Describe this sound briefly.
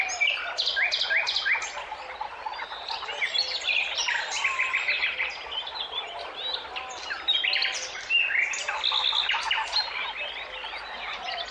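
Several small songbirds chirping and singing at once, with many quick overlapping chirps and rapid trills of repeated notes.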